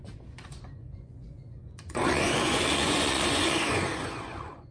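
Ninja countertop blender motor starting abruptly about two seconds in and running loudly as it blends a thick avocado crema, then winding down and fading out near the end. A few faint clicks come before it starts.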